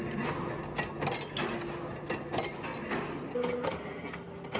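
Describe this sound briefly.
Mechanical power press running with a steady hum, over many sharp metallic clanks and clinks as old steel leaf springs are handled and cut in its die.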